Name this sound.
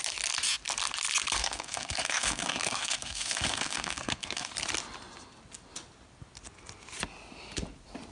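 booster pack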